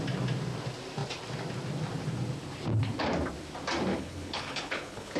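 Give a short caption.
A series of sharp knocks and thuds, irregularly spaced.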